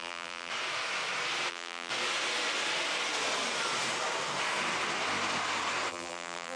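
City bus driving past close by in street traffic, its engine and road noise swelling to a peak about halfway through and then easing off.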